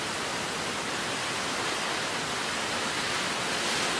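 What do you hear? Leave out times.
Steady, even rushing of a large waterfall, with no breaks or changes.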